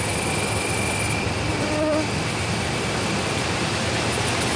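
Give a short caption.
Insects trilling in a field.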